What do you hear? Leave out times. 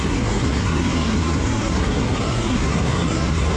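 Helicopter engine and rotor noise heard inside the cabin in level flight: a steady drone with a constant low hum.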